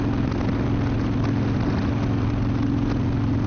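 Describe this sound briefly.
Cruiser motorcycle engine running steadily while riding along at speed, heard from the rider's seat, with no marked revving.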